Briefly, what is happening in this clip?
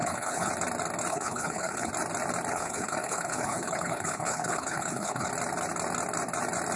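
Twin marine engines of an offshore powerboat idling through open through-transom exhaust pipes, a steady loud rumble with an even low pulse. The boat is running out of the water on its trailer, a garden hose supplying the cooling water that spits from the exhausts.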